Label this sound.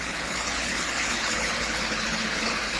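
truck engine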